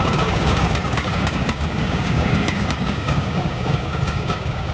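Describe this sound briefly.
Steam locomotive hauling a passenger train past, its exhaust and the coaches' wheels clattering on the track.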